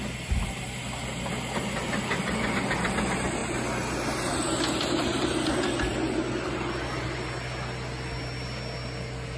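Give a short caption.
5-inch gauge live-steam model of a Highland Railway Loch Class 4-4-0 hissing steam as it pulls away and runs along the track.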